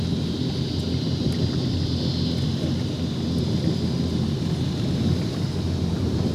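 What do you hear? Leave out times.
Yamaha 242 Limited jet boat's engines idling: a steady low rumble with a faint steady high whine over it.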